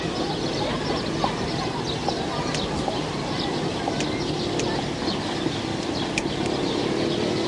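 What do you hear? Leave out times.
Many small birds chirping, a dense, irregular chatter of short high calls, over a faint murmur of distant voices.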